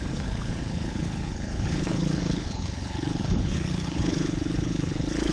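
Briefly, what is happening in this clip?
Pit bike's small single-cylinder engine, heard from on board, revving up and down as it is ridden hard over grass and dirt.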